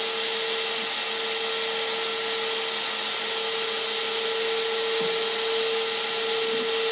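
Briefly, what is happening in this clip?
Bissell CleanView Helix bagless vacuum cleaner running steadily: a strong motor hum over a rush of suction noise.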